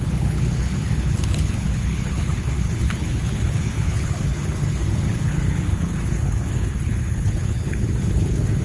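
Steady low rumble, with two faint, steady high-pitched hums above it and a few faint clicks.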